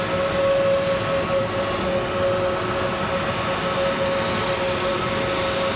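Airbus A321neo taxiing, its Pratt & Whitney PW1100G geared turbofans running at taxi idle: a steady engine rush with a constant held tone over it.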